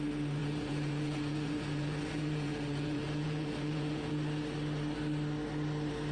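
Hustler Surfer Pro stand-on mower's engine running steadily while mowing grass: a steady drone with a slow, regular pulse about twice a second.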